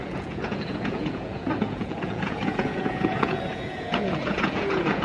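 Fireworks fired from the sides of the Taipei 101 skyscraper, crackling and popping in a rapid, dense barrage, with crowd voices underneath.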